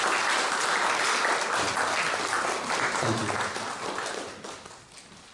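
Audience applauding after a speech ends. The clapping stays steady for about four seconds, then thins and fades away near the end.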